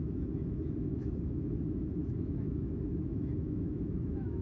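Steady low roar inside the cabin of a Boeing 737-700 climbing out after takeoff: its CFM56-7B engines running at climb power, heard through the fuselage from a seat over the wing.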